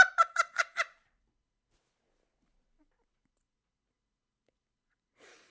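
A woman laughing hard, a quick string of about ten 'ha' pulses that ends about a second in.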